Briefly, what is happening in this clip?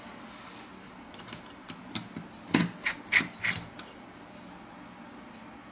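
A precision screwdriver working a tiny screw out of a smartphone's metal bracket.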